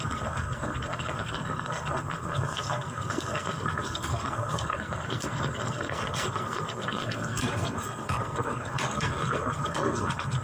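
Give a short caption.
Sour soup simmering and bubbling in a large pan.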